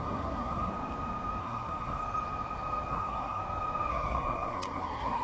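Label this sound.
whine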